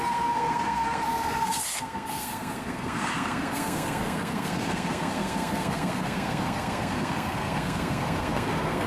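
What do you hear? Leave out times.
A diesel-hauled freight train passing close by.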